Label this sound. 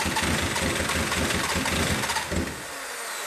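diesel engine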